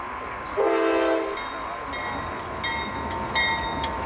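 CSX diesel freight locomotive approaching with a low rumble, sounding one short horn chord about a second in. From about two seconds in a bell rings repeatedly, roughly a strike every two-thirds of a second.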